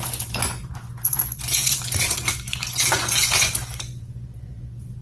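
Metal costume jewelry and beaded chains clinking and rattling as the pieces are handled, a run of small sharp clicks that dies away about four seconds in.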